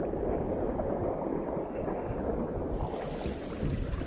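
Sea kayak being paddled: water washing along the hull and paddle blades in a steady wash that grows brighter about three seconds in.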